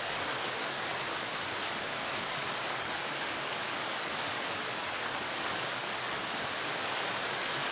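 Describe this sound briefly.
Cascading waterfall: water rushing and splashing down over rocks in a steady, unbroken roar of white noise.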